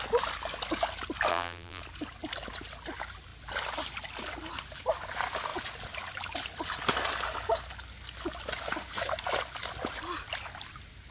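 Hands splashing, scooping and sloshing in shallow, muddy running water, with irregular splashes and small plops as she gropes along the bottom for fish.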